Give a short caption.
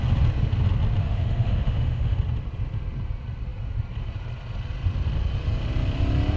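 A QJ Motor SRT 800's parallel-twin engine running on the move under heavy wind rush on the microphone.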